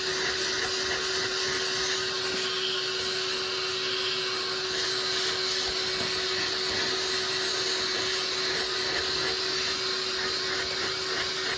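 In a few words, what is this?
shop vacuum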